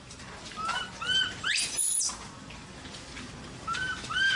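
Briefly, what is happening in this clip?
Infant macaque distress calling for its mother.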